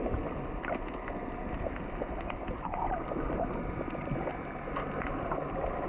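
Muffled underwater sound through a submerged camera: a steady low rush of water with many small scattered clicks and crackles.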